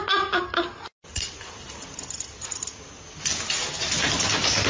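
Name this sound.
laughter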